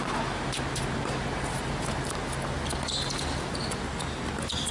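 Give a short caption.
Tennis rally on a hard court: a string of sharp knocks as the ball is struck by racquets and bounces, irregularly spaced, with a couple of short sneaker squeaks as a player runs forward. A steady low hum runs underneath.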